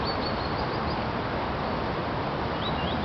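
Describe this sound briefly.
Small stream babbling steadily.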